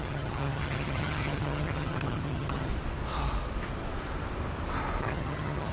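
Longboard wheels rolling over paving slabs: a steady low rumble, with two sharp clacks between two and three seconds in as the wheels go over joints in the pavement. Street traffic sounds faintly behind it.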